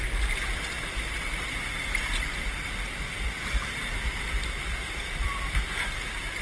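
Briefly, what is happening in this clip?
Wind buffeting on a GoPro's microphone, a flickering low rumble under a steady hiss, with a few faint knocks from handling as the hand moves over rock.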